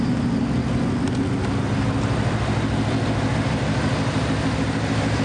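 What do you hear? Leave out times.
The supercharged 5.4 L V8 of a 2009 Ford Mustang Shelby GT500, fitted with Bassani headers, an X-pipe and a side exhaust, idling steadily with a deep, even burble.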